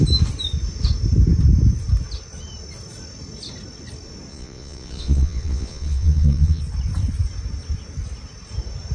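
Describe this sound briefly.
Outdoor ambience: a steady high insect drone with scattered bird chirps, broken several times by low rumbles that swell and fade.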